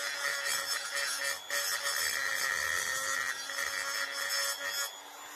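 Electric die grinder with a tungsten carbide burr grinding into a cast-iron motorcycle cylinder head, a steady motor whine under the hiss of the cut, cleaning out a bolt boss before it is built up with bronze. Near the end the burr comes off the metal and the cutting noise drops while the motor keeps running.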